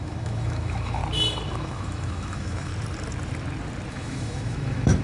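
Blended coffee being poured from a blender jug into a glass mug, a steady pour. There is a brief ringing about one and a half seconds in and a sharp knock near the end.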